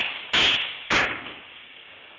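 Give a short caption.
String of Neapolitan tricche-tracche firecrackers going off.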